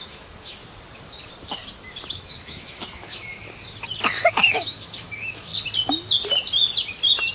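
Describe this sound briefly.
Birds chirping and twittering.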